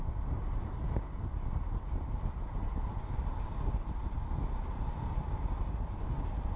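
Steady wind and road rumble buffeting a helmet chin-mounted action camera while riding fast downhill.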